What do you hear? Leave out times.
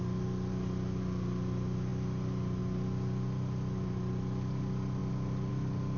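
A motor running at a constant speed: a steady, unchanging droning hum with several pitches stacked on top of each other.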